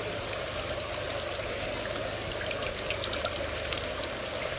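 River water rushing steadily past, with a few faint ticks a little after the middle.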